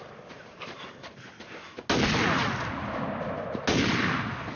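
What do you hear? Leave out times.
Pistol shots fired in a snowy wood: about nine irregularly spaced shots, each ringing out in a long echo.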